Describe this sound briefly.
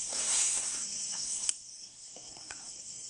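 Steady high-pitched trilling of night insects in the forest, with a few sharp clicks and knocks from plastic plates and utensils being handled.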